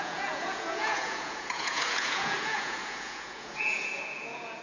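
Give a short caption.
Ice hockey play in an indoor rink: players and spectators shouting, with sticks and puck knocking and thudding against the ice and boards.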